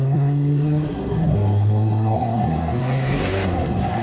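Turbocharged V10 engine of a Dodge Ram SRT-10 pickup heard from inside the cab, accelerating steadily down the highway, its note stepping and climbing, with a thin whine rising slowly above it.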